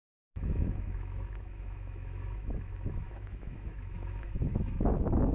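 Wind buffeting the microphone: an uneven low rumble that begins after a moment of silence and gusts stronger about five seconds in.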